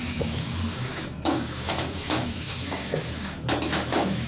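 Compressed-air blow gun on a coiled air hose hissing in blasts, blowing dirt out of the gap between the sliding door's seal and the glass, with short breaks about one and a half seconds in and again near the end.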